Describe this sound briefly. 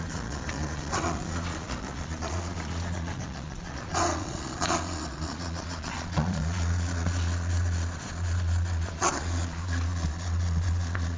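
A rolled-up hedgehog huffing and puffing as a hand prods it.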